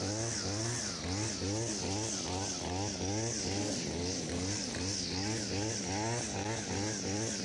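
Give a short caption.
Gas string trimmer (weed eater) running while cutting grass, its engine pitch rising and falling again and again as the throttle is worked, with the hiss of the spinning line on top.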